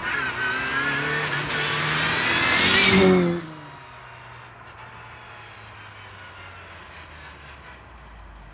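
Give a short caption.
Turbocharged 1275 A-series engine of a classic Mini heard from inside the cabin, accelerating hard through the gears: the pitch climbs in about three pulls with a short break at each gear change, building to a loud rushing hiss.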